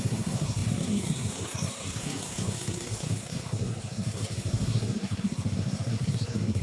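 Engine of a disinfectant-spraying tank truck running steadily with a fast low chugging, driving the spray hose, a little louder from about four seconds in.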